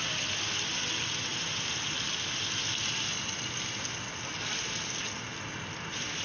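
Ribeye steak sizzling steadily as it sears in hot oil in a frying pan, the steak held on its edge with tongs so its fat cap renders against the pan.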